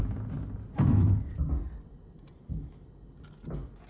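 A door shutting with a heavy thump about a second in, followed by a few faint knocks and rattles.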